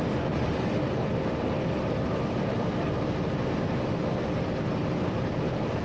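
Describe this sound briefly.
Gillig BRT clean-diesel transit bus heard from inside the passenger cabin: a steady drone of the diesel engine and road noise, with a few faint steady whining tones over it.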